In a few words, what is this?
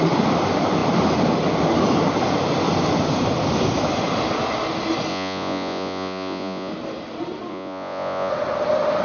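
freight train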